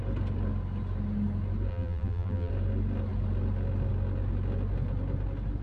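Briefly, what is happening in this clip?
Hydraulic excavator's diesel engine running steadily as the bucket digs and moves sand, heard from inside the operator's cab.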